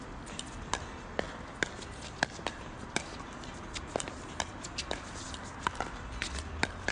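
Pickleball paddles striking a hard plastic pickleball in a doubles rally at the net: sharp pops, roughly one or two a second, some loud and some fainter.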